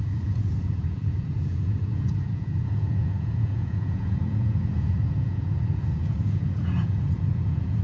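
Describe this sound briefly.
Car driving, heard from inside the cabin.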